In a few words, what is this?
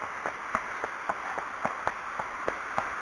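horse hooves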